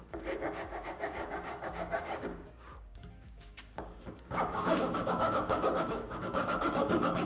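Round file rasping inside the elongated peg hole of a wooden tenon in quick back-and-forth strokes, clearing out the hole so the breadboard end will slide on. The strokes stop for about two seconds near the middle, then start again in a faster, steadier run.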